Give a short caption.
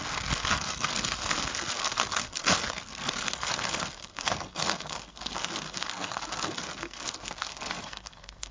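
A plastic bag of coloured Oreo cookies crinkling as it is handled.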